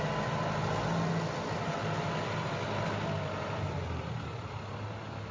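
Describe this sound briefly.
Kubota M95-series tractor's diesel engine running under load while it maneuvers through mud.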